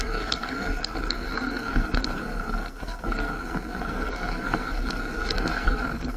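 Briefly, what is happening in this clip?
Mountain bike riding down a rough dirt forest trail, heard from a camera mounted on the bike or rider: a steady whine runs throughout.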